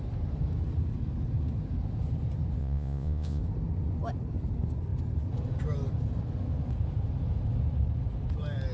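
Steady low rumble of road and engine noise inside a moving car's cabin, with a few brief snatches of a voice about halfway through and near the end.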